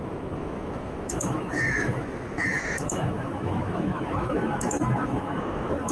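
A few faint, scattered computer mouse clicks, about five in all, with two brief faint noises between them near the middle: clicking through the screen-share controls to present a slide.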